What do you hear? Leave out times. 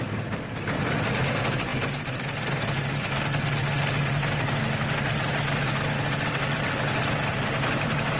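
Small air-cooled engine of a homebuilt ultralight airplane running, its propeller spinning.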